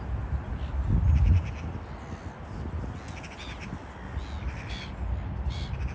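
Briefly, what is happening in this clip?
A flock of gulls calling, with short calls scattered through and several coming in quick runs, over a steady low rumble with a few louder swells.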